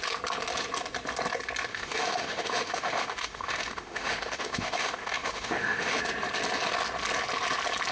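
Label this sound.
packaging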